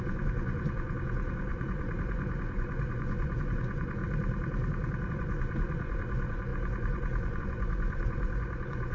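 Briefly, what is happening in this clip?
Grumman AA-5A Cheetah's four-cylinder Lycoming O-320 engine idling steadily, propeller turning slowly as the plane rolls out and taxis after landing, heard from inside the cockpit.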